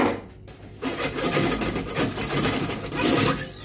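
Coiled steel drain-snake cable scraping against the metal sink drain as it is drawn out by hand: a continuous rasping with fine rapid ticks from about a second in.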